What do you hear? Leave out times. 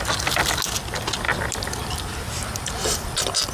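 Close-up eating sounds: slurping of rice noodles, wet chewing and lip smacks.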